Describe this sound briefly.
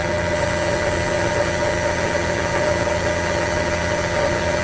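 A steady electrical hum with several constant whining tones over it, unchanging throughout.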